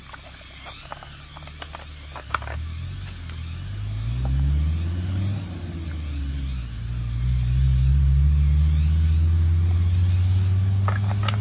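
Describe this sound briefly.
Steady high-pitched insect chorus droning throughout.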